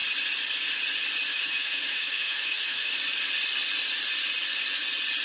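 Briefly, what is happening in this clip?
Band sawmill running with its blade at a log.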